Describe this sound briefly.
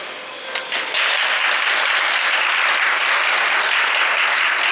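Audience applauding.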